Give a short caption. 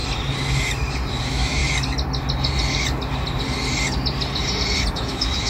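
Cockatiel nestlings begging to be fed: a fast, steady pulsing chitter.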